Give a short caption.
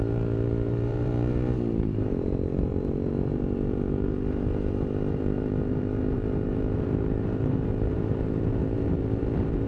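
Motorcycle engine heard from the rider's onboard camera while riding, rising in pitch as it pulls.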